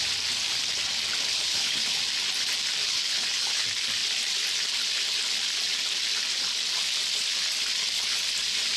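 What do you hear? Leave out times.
Sun-dried red tilapia deep-frying in a pan of hot oil, the oil bubbling around the fish in a steady sizzle.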